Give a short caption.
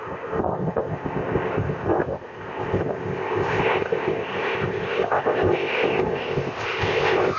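Four Rolls-Royce RB211 turbofans of a Boeing 747-400 on final approach, swelling loud as the jet passes low overhead. A high whine slides down in pitch as it goes by, and the engine noise stays loud as it flies on over the runway.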